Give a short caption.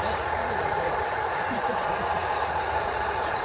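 Electric motors and gearing of remote-control construction models, mainly the toy excavator working its arm, whining steadily at one pitch.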